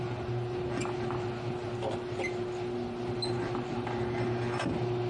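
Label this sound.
drill press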